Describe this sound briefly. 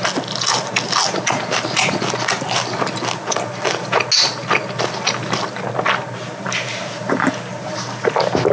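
Close-miked chewing and crunching of grilled pork belly wrapped in fresh lettuce and leaf vegetables.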